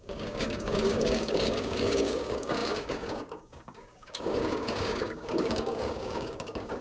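Low-profile oil drain pan being shoved and dragged across loose gravel: a loud scraping crunch in two long pushes with a short pause between them.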